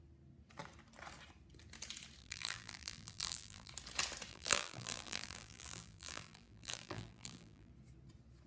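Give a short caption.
Foil trading-card pack being torn open and crinkled by hand.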